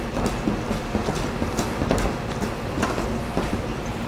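Wire whisk stirring batter in a stainless steel bowl, its wires ticking and scraping against the metal in a quick run of light clicks.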